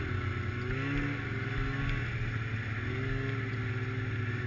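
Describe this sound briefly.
Snowmobile engine heard from the sled it is mounted on.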